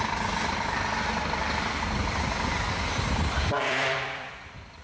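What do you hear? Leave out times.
Scania truck's diesel engine running steadily at idle.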